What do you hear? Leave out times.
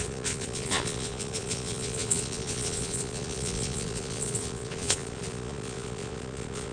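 Seasoning shakers being shaken over raw chicken wings in a stainless steel bowl: rapid small ticks of the shakers and of seasoning pattering down, thick in the first two-thirds and sparse after. A faint steady hum runs underneath.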